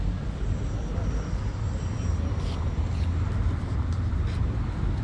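Wind buffeting the phone's microphone: a steady low rumble that rises and falls, with a few faint ticks in the middle.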